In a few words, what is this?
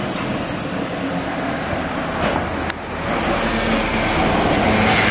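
tram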